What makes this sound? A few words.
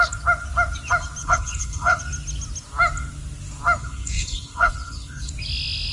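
birds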